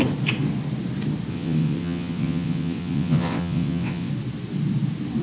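Low rumbling room noise with a few scattered light clicks and taps, as a stylus writes on an interactive whiteboard.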